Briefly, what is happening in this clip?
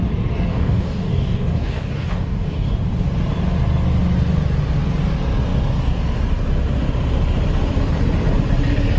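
Road traffic.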